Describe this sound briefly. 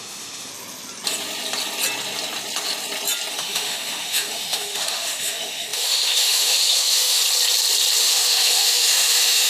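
Vegetables frying in hot oil in an iron wok, a steady loud sizzle.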